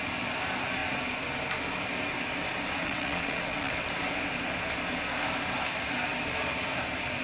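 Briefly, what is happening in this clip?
Gas stove burner running at full flame under a rack of raw chicken, a loud, steady rushing hiss.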